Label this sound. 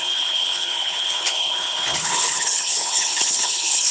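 angle grinder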